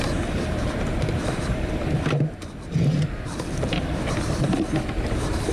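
A steady low rumble with a few light clicks and knocks from handling fishing line and a plastic cooler box.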